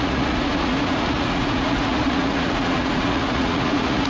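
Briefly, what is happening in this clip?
A steady mechanical hum with one constant low tone over an even hiss, unchanging throughout.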